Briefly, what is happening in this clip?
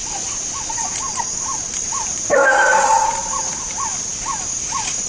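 Hunting hounds baying in the distance on a trail.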